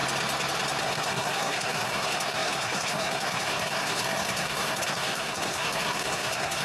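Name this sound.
tractor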